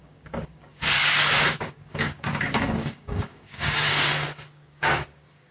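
A door being opened and closed: several sharp clicks and two short sliding, rushing noises, over a low steady hum.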